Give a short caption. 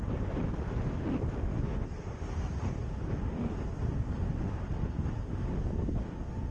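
Heavy wind buffeting on a helmet-mounted GoPro's microphone as a bicycle descends at about 27 to 28 mph: a loud, gusting rumble that keeps rising and falling.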